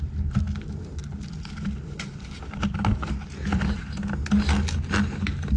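Scattered light clicks and knocks of a plastic air-cleaner cover, mounting bolts and carburetor parts being handled and fitted together by hand, over a steady low hum.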